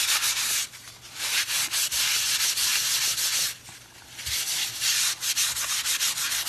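Paper towel rubbed briskly back and forth over a rusty steel double-bit axe head, wiping off penetrating solvent. The scratchy scrubbing comes in three spells of quick strokes, with short pauses about a second and a half and four seconds in.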